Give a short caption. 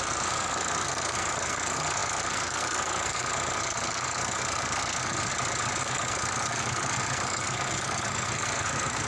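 Mitsubishi Fuso 6D14 inline-six diesel engine idling steadily while its injector nozzles are checked and adjusted one by one. The engine blows white smoke when revved, which the mechanic puts down to a faulty injector nozzle.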